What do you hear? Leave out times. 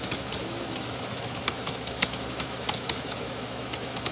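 Typing on a computer keyboard.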